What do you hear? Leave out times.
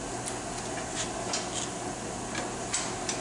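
Oxy-acetylene cutting torch hissing steadily as it cuts through 1/8-inch steel plate.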